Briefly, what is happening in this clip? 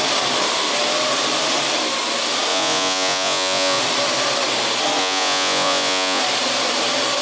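Parrot AR.Drone quadcopter in flight: its four electric motors and propellers make a steady whirring hiss, with a faint whine that wavers slightly in pitch as the drone adjusts its thrust.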